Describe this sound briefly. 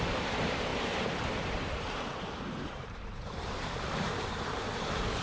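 Bow wave of a Westsail 32 sailboat under way, rushing and splashing along the hull, with wind buffeting the microphone.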